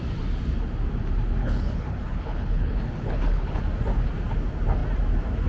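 Steady low rumble of city background noise.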